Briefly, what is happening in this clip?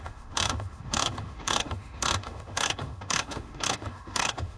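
Hand ratchet wrench tightening a door hinge bolt on a 1997 Lincoln Town Car.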